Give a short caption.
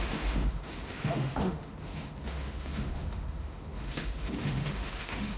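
Plastic courier mailer bag crinkling and rustling irregularly.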